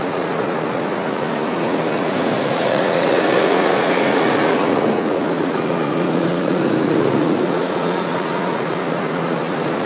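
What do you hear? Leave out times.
Busy city street traffic: motor vehicles passing and running, swelling a couple of times.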